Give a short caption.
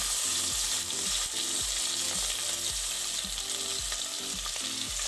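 Marinated chicken pieces sizzling in hot oil in a pan: a loud, steady frying hiss that starts suddenly as the first piece goes in.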